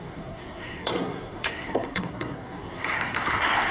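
Pool cue striking the cue ball about a second in, then several sharp clacks of pool balls colliding over the next second and a half. Audience applause starts and builds near the end.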